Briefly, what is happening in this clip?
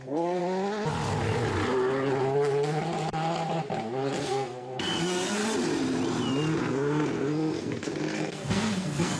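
Rally cars at full attack on a gravel stage, one after another, among them a Ford Fiesta R5 and a Mitsubishi Lancer Evolution. Their engines rev hard, rising and falling again and again through gear changes and lifts, with tyres scrabbling on loose gravel. The sound cuts abruptly from one car to the next several times.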